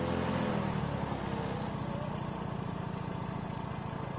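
A motor running steadily with a fast, even chugging rhythm, like a small engine at idle. At the start a pitched hum dips slightly before the chugging takes over.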